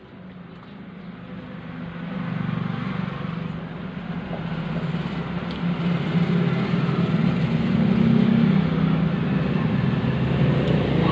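A motor vehicle's engine running close by, a steady low rumble that grows louder over the first few seconds and then holds.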